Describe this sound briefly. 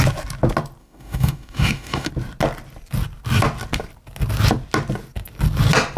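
Knife slicing a peeled hard-boiled egg into wedges on a wooden cutting board: a string of irregular sharp knocks as the blade meets the wood, with soft thuds as the pieces are handled and set down.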